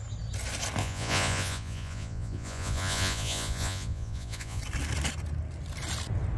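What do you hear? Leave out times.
Aluminium foil crinkling and rustling in irregular bursts as it is pulled off roasted lamb inside a clay tandoor.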